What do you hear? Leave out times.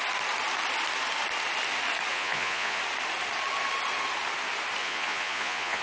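Large crowd applauding steadily, a dense wash of clapping with individual sharp claps close by standing out.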